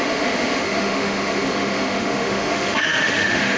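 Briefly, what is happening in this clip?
Optimum D180 x 300 mini lathe running steadily, its four-jaw chuck spinning while a twist drill in the tailstock bores into the workpiece.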